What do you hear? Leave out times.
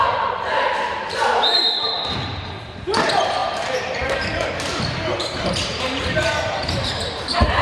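Basketball being dribbled on a hardwood gym floor during play, with repeated short bounces among players' and spectators' voices echoing in a large gym.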